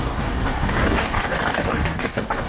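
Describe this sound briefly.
Mountain bike riding fast down a rough dirt trail, with wind rumbling on the microphone and many knocks and rattles from the tyres and bike over the ground.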